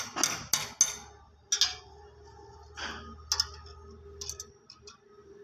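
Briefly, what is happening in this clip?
Steel spanner clinking against bolts and engine metal while the turbocharger of a 260 Turbo tractor is being unbolted. There is a sharp clink early on.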